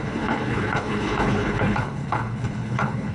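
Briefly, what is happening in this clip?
Chef's knife cutting eggplant and fish cake on a wooden cutting board.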